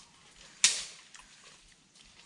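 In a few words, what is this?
fishing reel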